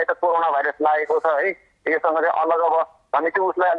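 A man speaking over a telephone line, his voice thin and cut off at the top.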